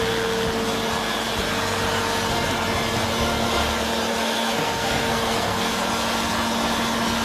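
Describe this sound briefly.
Small single-seat helicopter hovering just off the ground: a loud, steady engine and rotor drone that holds one pitch throughout.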